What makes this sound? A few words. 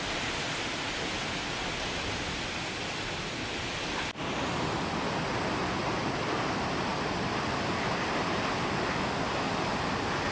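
waterfall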